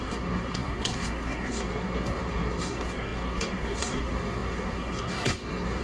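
Steady low hum and hiss, with a few faint ticks and one sharp click about five seconds in.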